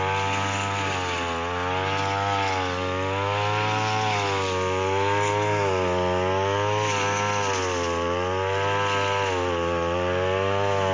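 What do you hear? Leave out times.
Backpack brush cutter's small petrol engine running while cutting grass.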